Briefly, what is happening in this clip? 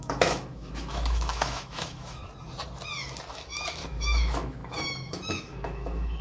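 Brown paper and cardboard packaging rustling, crinkling and knocking as it is unwrapped by hand, with a steady low hum underneath.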